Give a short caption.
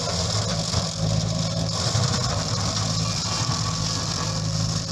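JCB 8035 ZTS mini excavator's diesel engine running steadily under load while its hydraulic flail mulcher head spins and shreds brush and small saplings. A constant low hum with a bright hiss over it.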